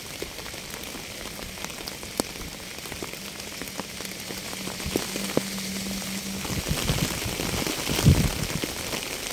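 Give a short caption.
Steady rain falling, an even hiss.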